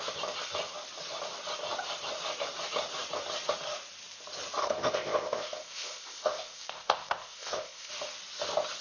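Rice and carrot being stir-fried in butter in a wok: a spatula scraping and knocking against the pan over steady sizzling, with a quick run of sharp clacks about six and a half to seven and a half seconds in.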